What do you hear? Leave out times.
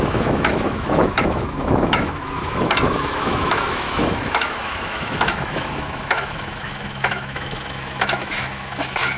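Antique Witte stationary gasoline engine running.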